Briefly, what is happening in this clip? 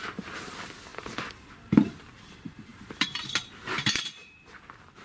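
Homemade square-tube steel block grip clinking and knocking as it is handled on a concrete block.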